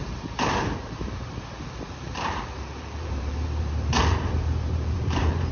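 Shantui bulldozer's diesel engine running with a low, steady drone that grows louder about three seconds in. Five short hissing sounds come through it.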